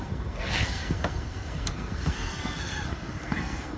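Wind buffeting the microphone as a steady low rumble, with faint voices in the background and a single sharp click about two seconds in.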